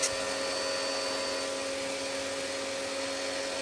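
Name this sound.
pressure washer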